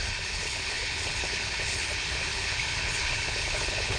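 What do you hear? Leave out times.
BMW R 1200 RT boxer-twin motorcycle riding at road speed: steady wind rush and hiss over an onboard camera.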